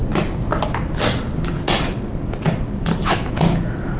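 Playing cards being dealt from a hand-held deck and laid onto piles on a table mat: a quick, irregular series of about ten short card flicks and slaps.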